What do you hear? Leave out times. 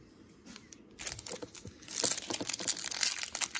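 Foil Pokémon TCG booster pack being torn open and crinkled by hand.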